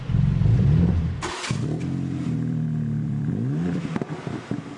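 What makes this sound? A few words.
car engine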